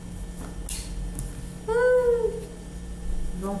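A single short call about two seconds in, rising then falling in pitch, with a light click about a second in.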